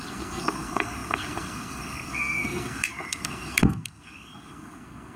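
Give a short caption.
A few sharp metallic clicks and taps from hands working the brass fittings in the cab of a small live-steam tank locomotive.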